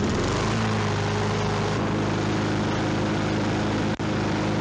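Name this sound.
lawn mower engine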